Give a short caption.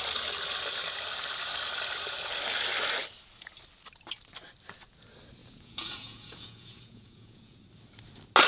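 Kitchen cooking noises.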